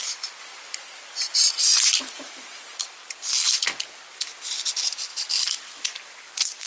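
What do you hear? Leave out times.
Thin plastic wrapper crinkling and tearing as it is pulled off a plastic toy surprise capsule, with small scattered clicks and taps of plastic being handled.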